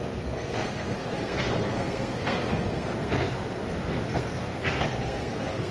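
Electric bumper cars running around a rink: a steady rolling rumble, with short, sharp rasps recurring roughly once a second.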